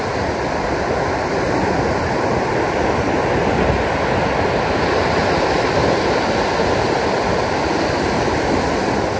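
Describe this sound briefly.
Ocean surf breaking and washing up the beach.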